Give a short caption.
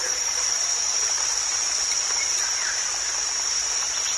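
Rainforest ambience: a steady high-pitched chorus of insects such as crickets.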